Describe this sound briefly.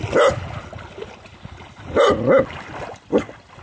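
A dog barking off and on.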